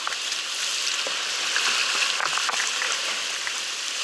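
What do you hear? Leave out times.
Shallow whitewater rapids rushing over rocks close around a canoe.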